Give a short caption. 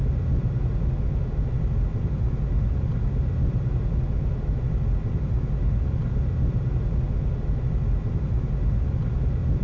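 Steady low rumble of a car driving on a country road, heard from inside the cabin.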